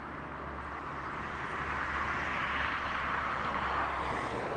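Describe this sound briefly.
Boeing 767-300ER's twin CF6-80 turbofans on final approach at low thrust.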